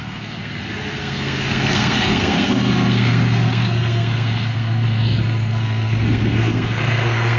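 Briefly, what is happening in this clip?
Triumph TR7 V8 rally car's V8 engine running at steady revs as the car drives past and away.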